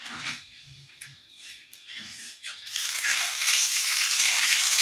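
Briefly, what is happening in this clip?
Water from a kitchen tap running and splashing over hands and a clay diya (oil lamp) as it is rinsed clean after scrubbing.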